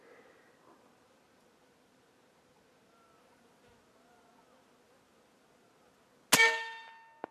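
One shot from an American Air Arms .357 Slayer PCP air rifle about six seconds in. It is a sudden loud crack with a brief metallic ring that fades within a second. A faint smack of the slug hitting a ground squirrel about 145 yards out follows near the end.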